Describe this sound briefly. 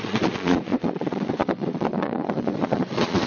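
A car moving slowly over a packed-snow road heard through an open window: a dense, rapid, irregular crackle with wind buffeting the microphone.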